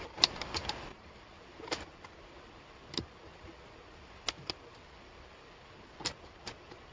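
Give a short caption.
Wooden jigsaw puzzle pieces clicking and tapping as they are picked up, sorted and fitted, in scattered irregular clicks.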